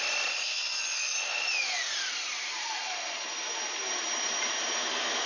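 Electric miter saw cutting a thin wooden lath strip: the motor runs at a steady high whine through the cut, then winds down with a falling whine about one and a half seconds in. A shop vacuum runs on with a steady high whine.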